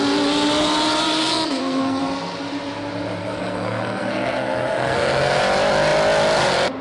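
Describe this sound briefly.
Race car engines accelerating out of a corner, each note climbing in pitch through the gears, in several passes one after another.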